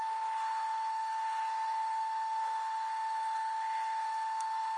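A steady high-pitched tone, held at one pitch over faint hiss, with a faint short chirp about four seconds in.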